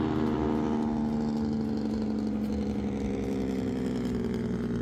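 A boat motor running steadily, giving a loud, even low hum.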